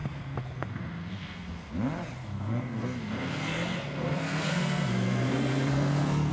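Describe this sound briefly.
Ford Escort Mk2 rally car engine driven hard on loose gravel. Its note climbs and drops again and again through gear changes and lifts off the throttle.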